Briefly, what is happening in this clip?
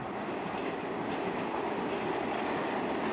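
Meitetsu limited express electric train running through the station.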